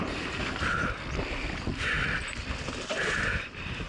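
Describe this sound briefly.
Full-suspension enduro mountain bike ridden hard down a dirt trail: tyres rumbling over rough ground and the bike rattling and knocking.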